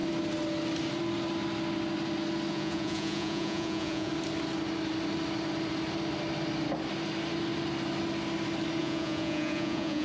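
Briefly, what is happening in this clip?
Hyundai HX210AL excavator's diesel engine running steadily under load, with a strong steady hum over it, as the boom pushes against a tree to fell it.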